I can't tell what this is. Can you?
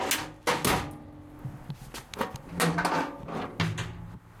Opening and closing the engine compartment lid.